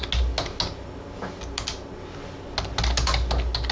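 Typing on a computer keyboard: a run of keystrokes, a lull with only a couple of taps in the middle, then another quick run of keystrokes near the end.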